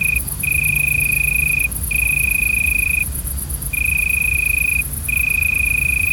Solesmeser Str., Bad Berka, Deutschland - Suburban Germany: Crickets of Summer Nights 2022-No.2
Documenting acoustic phenomena of summer nights in Germany in the year 2022.
*Binaural. Headphones recommended for spatial immersion.